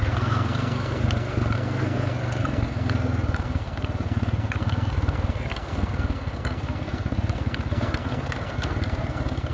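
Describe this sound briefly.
Honda utility ATV's engine running steadily at low speed while the quad rides over a dirt and rock trail.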